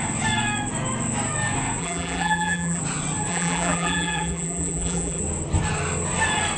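Chickens clucking and calling in short repeated bursts, with a steady high-pitched whine underneath.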